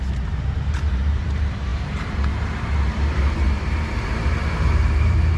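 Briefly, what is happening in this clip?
Road traffic.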